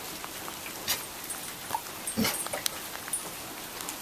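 Chocolate Labrador retriever whimpering briefly, once about two and a half seconds in, a frightened sound from a dog afraid to come past roofing materials. A few soft ticks around it, one sharp tick about a second in.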